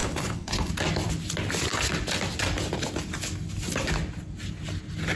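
Oracle card deck being shuffled by hand: a quick run of faint papery flicks and rustles, thinning out over the last couple of seconds.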